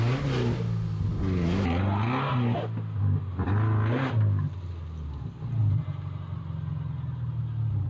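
Subaru's flat-four engine revving up and down again and again under load on a rough off-road track, with a rough scrabbling noise over it in the first half. The sound cuts off suddenly at the end.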